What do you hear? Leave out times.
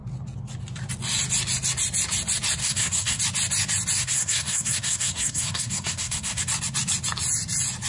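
Angle grinder with a thin cut-off wheel grinding a keyway slot into a 3/4-inch steel rod clamped in a vise.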